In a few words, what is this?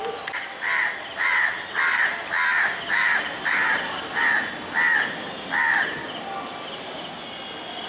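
bird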